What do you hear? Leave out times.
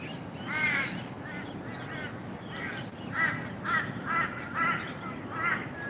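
Several wild birds calling, crows cawing among them, over a steady low background hiss.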